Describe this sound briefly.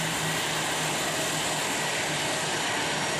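Airbus A320's twin jet engines running at taxi power: a loud, steady engine noise.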